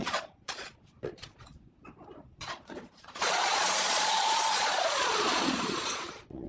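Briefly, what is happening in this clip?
Angle grinder with a diamond blade cutting ceramic tile: a loud, harsh grinding hiss. It stops a few times, the motor winding down in pitch.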